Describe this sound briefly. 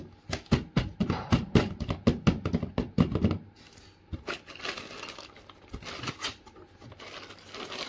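Unboxing sounds: scattered sharp clicks and scrapes as a snap-off utility knife cuts the packing tape on a cardboard box and the flaps are opened.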